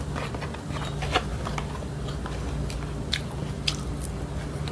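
A person quietly chewing a mouthful of salad close to the microphone, with a few faint crunches and clicks scattered through it.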